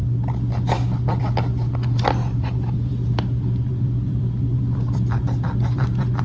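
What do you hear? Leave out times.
Fingers picking and scraping at a hard lump of toy dig-out compound, a scatter of small irregular scratches and clicks, over a steady low hum.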